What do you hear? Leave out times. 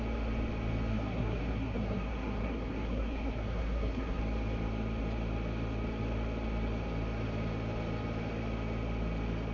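Triumph Explorer motorcycle's three-cylinder engine running at steady revs while cruising, over low wind and road rumble. The engine note holds steady with no change in pitch or level.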